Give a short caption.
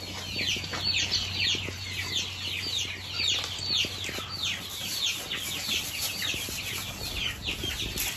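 Chickens peeping in a dense, continuous stream of short, high, falling chirps.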